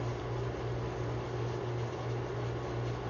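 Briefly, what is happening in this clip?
Steady low machine hum, like a fan or air conditioner running, with a slight regular pulsing.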